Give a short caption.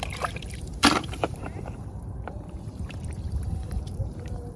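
Shallow water among rice stubble splashing and sloshing as a hand reaches in to pick up snails and feet wade: several short splashes.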